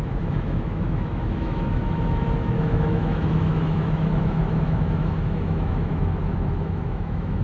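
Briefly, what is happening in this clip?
Inside the cabin of a 2020 BMW X5 xDrive40i cruising at highway speed: steady road and tyre noise with a low hum from its 3.0-litre six-cylinder engine.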